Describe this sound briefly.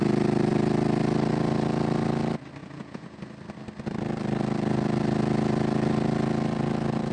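Yamaha MT-07's parallel-twin engine running steadily through an aftermarket IXIL exhaust.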